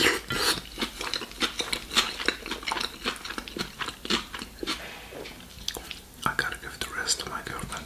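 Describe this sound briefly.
Close-miked chewing and biting of grilled pork shashlik wrapped in soft flatbread, with many quick wet mouth clicks and smacks throughout.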